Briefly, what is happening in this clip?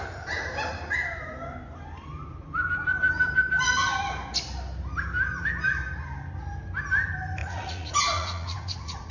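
German Shorthaired Pointer puppies whining and yipping again and again: high, thin whines that slide up and down, broken by short sharp yips.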